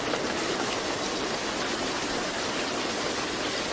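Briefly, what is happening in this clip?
Steady recorded rain, an even hiss of falling rain with faint scattered drop ticks.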